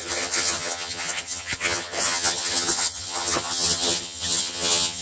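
Thin clear plastic wrapper crinkling and tearing as it is pulled off a yarn cake: a continuous run of small crackles.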